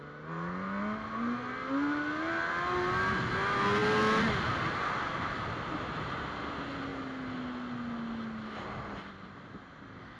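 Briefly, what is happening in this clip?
Sport motorcycle engine pulling hard.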